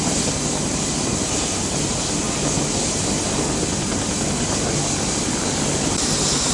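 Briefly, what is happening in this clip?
Aircraft turbine engines running steadily during ground refuelling: a KC-130 Hercules's turboprops and AH-1W Super Cobra helicopters.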